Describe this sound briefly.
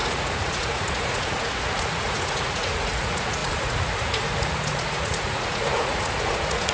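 A sudden downpour of rain falling steadily, a constant wash of noise with scattered sharp ticks of individual drops.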